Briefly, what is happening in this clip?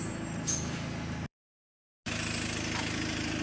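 Diesel engine of the single-deck bus ENL74 heard from inside the saloon, the engine note swelling and rising and falling in waves as the bus accelerates and eases off.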